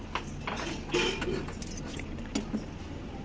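A metal ladle stirring thick chicken curry in an aluminium pressure cooker, clinking and scraping against the pot several times at uneven intervals.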